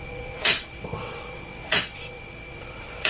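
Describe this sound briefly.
Kitchen knife slicing down through a king bolete (porcini) mushroom and knocking on a plastic chopping board.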